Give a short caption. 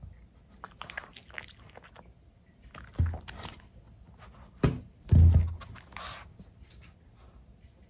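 A few short dull knocks and scuffs of a small dog's paws on a wooden tabletop as it waves and sets them down.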